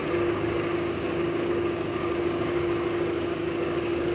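Small fishing boat's engine running steadily, an even hum with no change in speed.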